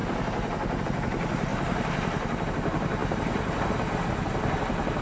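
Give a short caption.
Boeing CH-47 Chinook tandem-rotor helicopter in flight.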